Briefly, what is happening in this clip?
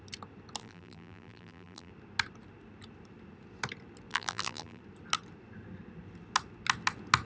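Typing on a computer keyboard: scattered key taps with a few quick runs of several keys.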